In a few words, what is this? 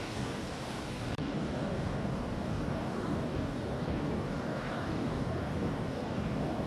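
water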